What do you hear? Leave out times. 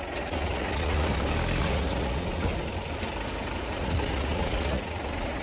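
Diesel tractor engine running under load, its revs rising and falling several times as the loader works soil.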